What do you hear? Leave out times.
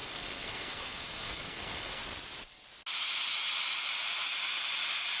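Plasma cutting torch on a profile cutting machine cutting steel plate: a steady, full hiss of the arc and gas flow.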